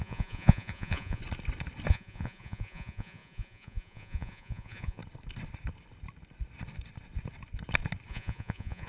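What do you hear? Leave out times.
Mountain bike being ridden over a dirt singletrack: a continuous low rumble of the tyres on the trail, broken by frequent sharp knocks and rattles as the bike jolts over bumps.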